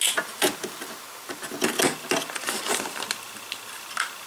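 Light clicks and knocks of a circuit board with a plastic snap-on cover being handled and picked up, a scatter of short taps with one sharper click near the end.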